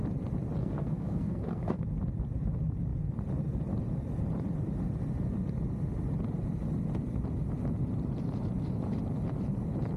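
Wind rushing over the microphone of a moving motorcycle, with the engine running steadily underneath.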